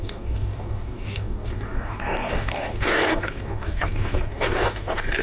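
Close-miked eating sounds: a person biting and chewing braised meat, with irregular wet mouth clicks and bursts that grow busier and louder from about one and a half seconds in. A steady low hum runs underneath.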